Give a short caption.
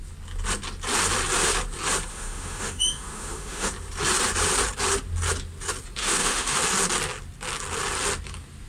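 Large hand-cranked drum carder turning as a layer of blue-faced Leicester wool is fed in.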